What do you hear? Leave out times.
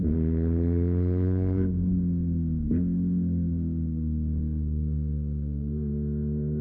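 2019 BMW R nineT's air/oil-cooled boxer twin through its Akrapovic slip-on exhaust, heard onboard while riding.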